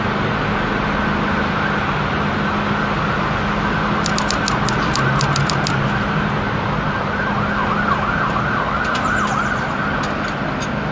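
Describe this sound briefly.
City street ambience with a distant emergency-vehicle siren wailing over traffic noise.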